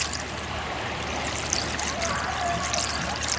Niaqornat, Grønland - Melt water
The trickle of melt water in the pipe, leading to the fresh water supply of the village. Recorded with a Zoom Q3HD with Dead Kitten wind shield.
Greenland, 21 June 2013, 14:00